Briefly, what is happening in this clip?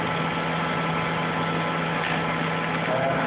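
Steady electrical hum with an even background hiss.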